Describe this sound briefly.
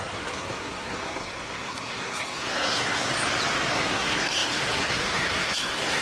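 Steady outdoor background noise, with a few faint short high-pitched calls and a couple of sharp clicks.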